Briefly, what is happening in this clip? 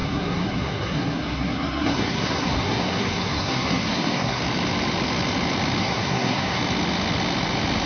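Scania R tractor unit's inline-six diesel idling, heard from inside the cab.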